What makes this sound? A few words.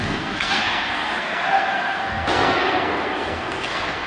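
hockey boards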